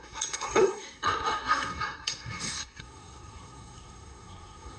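A man laughing, with a few sharp clicks, cut off abruptly about three seconds in. Then faint outdoor ambience with faint high chirps repeating at an even pace and a low steady hum.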